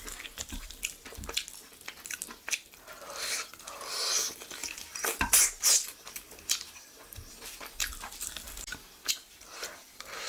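Close-miked eating sounds: chewing and wet lip smacking on a mouthful of rice and curry, with squelching as fingers mix rice and gravy on a plate, then a big bite near the end. Irregular wet clicks and smacks throughout, loudest about five seconds in.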